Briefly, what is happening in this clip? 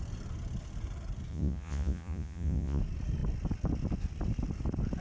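Wind rumble on the microphone and mountain bike tyres rolling fast over a leaf-covered dirt trail.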